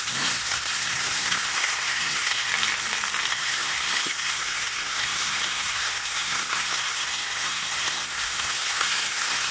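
Steady sizzle of hot olive oil frying onions in a frying pan, with blocks of frozen spinach just added.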